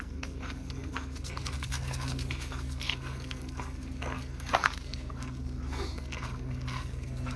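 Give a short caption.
Footsteps crunching on a gravel path strewn with dry leaves, with dogs moving about close by, over a steady low hum.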